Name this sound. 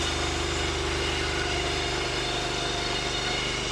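sawmill engine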